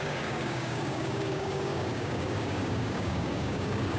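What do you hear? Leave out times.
A pack of IMCA Modified dirt-track race cars' V8 engines running together at racing speed, with their pitch rising and falling as the cars pass and accelerate.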